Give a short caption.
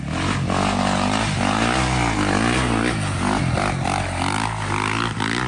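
Sport quad (ATV) engine revving hard as it rides through a muddy track, its pitch rising and falling over and over, with mud and water splashing.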